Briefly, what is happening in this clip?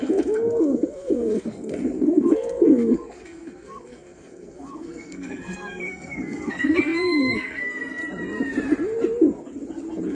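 Domestic pigeons cooing.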